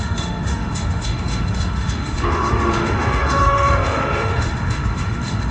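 Horn of an approaching train locomotive sounding one chord about two seconds long, starting about two seconds in, over a steady low rumble.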